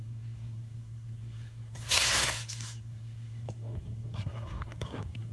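A cat biting, tearing and chewing blades of cat grass: crunching and rustling, loudest in a burst of about a second a little over one and a half seconds in, then several shorter ones. A steady low hum runs underneath.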